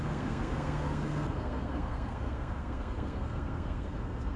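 Steady low rumble and noise of a vehicle in motion; a low hum and a faint high ticking stop abruptly about one and a half seconds in.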